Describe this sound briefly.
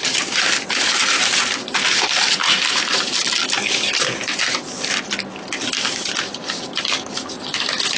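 Sheets of origami paper being folded, creased and handled: continuous crinkling and rustling with many quick sharp crackles.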